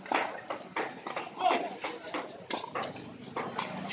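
Tennis ball being struck by rackets and bouncing on a hard court during a rally: a series of sharp pops at uneven intervals.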